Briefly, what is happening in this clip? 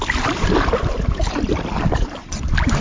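Kayak paddle strokes: the paddle blades dip and splash in the water and drip between strokes, in irregular crackling splashes over a low rumble.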